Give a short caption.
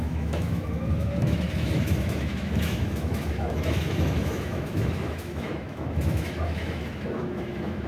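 City bus running, heard from inside the cabin.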